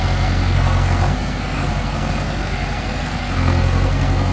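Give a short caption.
Diesel engines of a backhoe loader and tractors running at low speed, with a steady low engine note.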